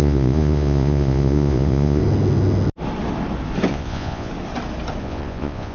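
Propeller airliner cabin noise from a seat beside the propeller: a loud, steady low drone. It cuts off suddenly about two and a half seconds in, giving way to a quieter rumble with a couple of sharp knocks.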